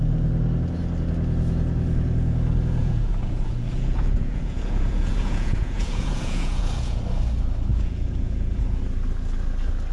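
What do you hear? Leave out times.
Motor vehicle engine and road noise while driving: a continuous low drone.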